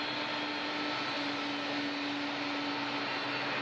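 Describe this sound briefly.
Boeing 777-200 jet engines running steadily at low power: a constant hum and whine.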